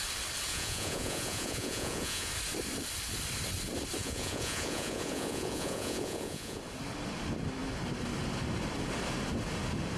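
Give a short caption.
Strong wind blowing across the microphone, a steady rushing roar.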